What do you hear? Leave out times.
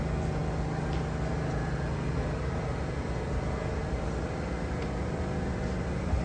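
Steady low hum of a subway train standing in the station with its doors open, heard over the general noise of the underground station.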